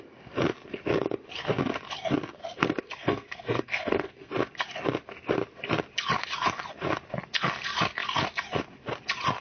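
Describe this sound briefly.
Close-miked eating sounds: a person biting, chewing and slurping pieces of green jelly.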